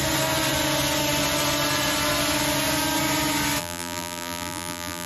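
Small folding quadcopter drone hovering and flying low, its four propellers giving a steady whine made of several stacked tones that waver slightly in pitch as it moves.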